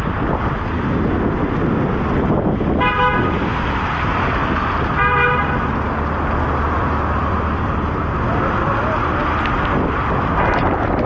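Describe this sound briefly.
Heavy rain pouring on a city street, with the steady noise of road traffic underneath.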